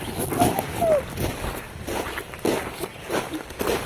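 Footsteps walking on a gravel trail, a series of soft irregular crunches.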